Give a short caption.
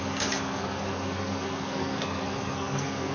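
A steady mechanical hum runs throughout, with a few light clicks of a metal ladle against the pot as sliced bamboo shoots are stirred in soup.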